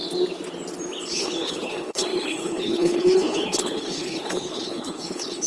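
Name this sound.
bird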